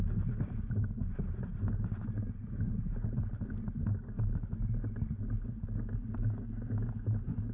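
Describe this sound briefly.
Strong wind buffeting the microphone over water slapping against a kayak's hull, with frequent small knocks and splashes.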